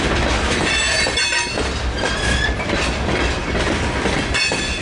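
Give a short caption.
Freight train cars rolling past, wheels clattering over the rails, with short high-pitched wheel squeals coming and going throughout.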